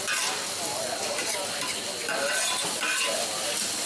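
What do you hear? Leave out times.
A metal spatula scrapes and turns sliced onions on a hot flat-top griddle, in irregular strokes. Under it runs a steady sizzle of onions and pork sausages frying.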